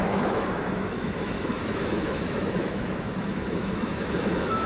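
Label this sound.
train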